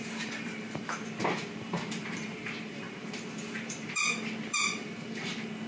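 Shiba Inu giving two short, high-pitched play barks about half a second apart, a little past halfway, during a tug-of-war game.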